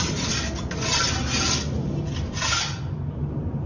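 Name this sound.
pizza peel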